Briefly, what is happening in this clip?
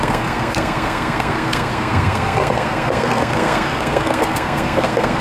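Hand screwdriver turning small screws into a circuit board in a plastic indicator housing: faint scattered ticks and scratching over a steady background hiss.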